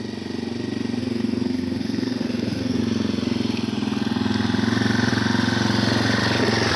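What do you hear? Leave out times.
A small off-road bike's engine running steadily as it is ridden over gravel toward the listener.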